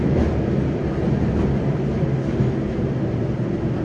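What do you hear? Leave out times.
A 71-619 (KTM-19) tram running along its street tracks, heard from inside the passenger cabin: a continuous rumble of wheels on rails.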